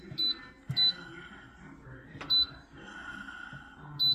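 Nuwave Brio air fryer oven's touch control panel beeping with each press of its arrow buttons: about five short high beeps, spaced irregularly, as the cooking time is set.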